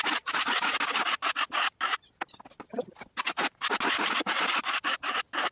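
Rough-sawn hard maple slabs scraping and sliding against one another and the sawmill bed as they are shoved along, in several rough bursts with short pauses between.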